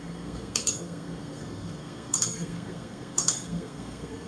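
A few faint computer mouse clicks, some in quick pairs, over quiet room tone.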